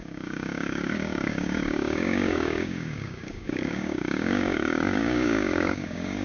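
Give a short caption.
Enduro dirt bike engine running close to the microphone, its revs rising and falling again and again as it rides.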